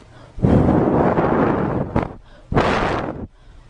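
A person blowing hard into the microphone twice, a long breathy blow and then a shorter one: the wolf's huff and puff against the wooden house, voiced by the narrator.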